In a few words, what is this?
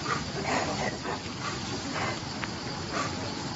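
animal calls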